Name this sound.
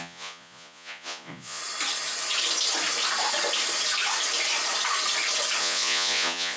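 water tap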